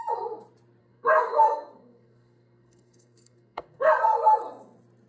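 A dog barking: three barks, the second about a second after the first and the third after a longer pause.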